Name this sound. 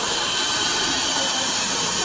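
suction pump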